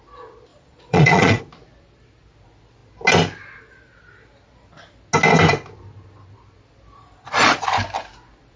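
Four short clattering bursts of handling noise, about two seconds apart; the last is a little quieter and longer.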